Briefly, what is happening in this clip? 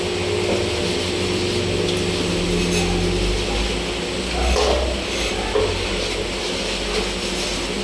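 Dishes being washed by hand in a stainless steel sink.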